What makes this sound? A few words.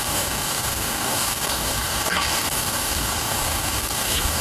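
knife on wood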